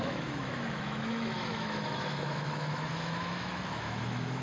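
Classic car engines driving past one after another through a bend. The first car's engine note falls away in pitch just after the start as it passes, then deeper, steady engine notes follow from the next cars coming by.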